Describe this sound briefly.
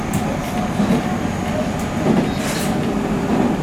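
Running noise of a JR 313-series electric train heard from inside: a steady low rumble of wheels on rail.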